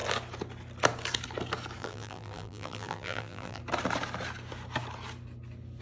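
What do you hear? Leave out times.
Cardboard box and paper inserts being opened and unpacked by hand: rustling, crinkling and tearing of card and paper, with scattered sharp taps and clicks as the contents are handled.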